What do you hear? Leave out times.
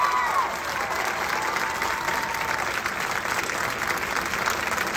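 Crowd applauding steadily after a marching band's performance, with a few scattered cheers and whoops.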